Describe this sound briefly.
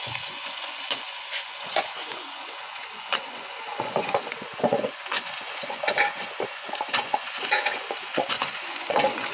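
Chopped onion sizzling in oil in a steel kadai, stirred with a steel ladle that scrapes and knocks against the pan.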